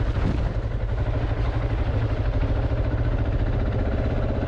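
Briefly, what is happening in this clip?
Enduro motorcycle engine running at a steady, even speed while being ridden.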